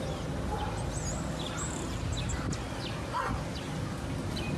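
Outdoor ambience: a steady low rumble with small birds chirping now and then at high pitch, and a soft click about two seconds in.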